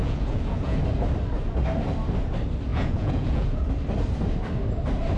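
Excursion train rolling along the track, heard from an open-air passenger car: a steady heavy rumble of wheels on rail, with sharp clicks over the rail joints about once a second for a while.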